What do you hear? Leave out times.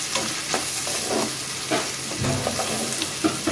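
Diced onions sizzling in butter in a frying pan while being stirred with a plastic slotted spoon: a steady hiss under scattered scrapes and clicks of the spoon against the pan.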